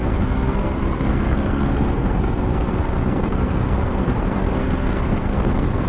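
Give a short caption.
Motorcycle engine running steadily at highway cruising speed, around 140 km/h, with heavy wind rush over the microphone.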